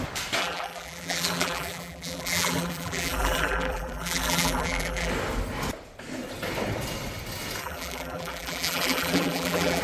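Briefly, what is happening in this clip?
Clanks and thumps of steel roll-up garage door hardware being hung and fitted.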